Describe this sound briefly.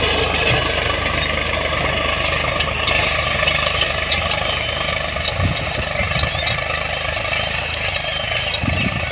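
Sonalika diesel tractor engine running steadily as it pulls a seed drill through tilled soil, slowly fading as it moves away.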